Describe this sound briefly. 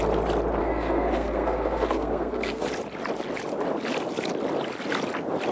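Bare feet sloshing and splashing through shallow seawater over sandy tidal flats, step after step.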